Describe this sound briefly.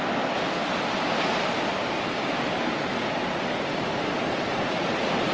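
Pacific surf breaking and washing up the sand at the water's edge.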